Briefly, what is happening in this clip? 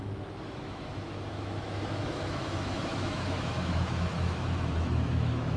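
A motor vehicle's low engine rumble, growing louder.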